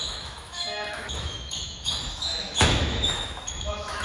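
Table tennis play in a large hall: the plastic ball knocking off the table and paddles as a new point begins, with a louder knock a little before the end. Voices talk in the background.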